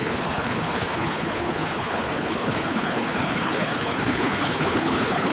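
Steady road-traffic noise on a busy city street: cars and taxis passing, an even rumble and hiss with no single vehicle standing out.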